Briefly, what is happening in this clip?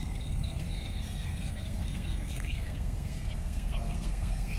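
Rural outdoor background.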